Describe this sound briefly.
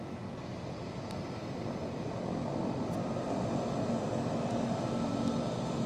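Twin Pratt & Whitney PT6A turboprop engines of a Beechcraft Super King Air 200 running at taxi power, a steady drone with a faint whine.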